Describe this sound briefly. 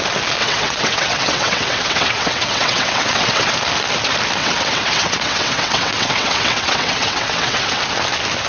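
Heavy rain falling steadily, with many separate drops striking close by.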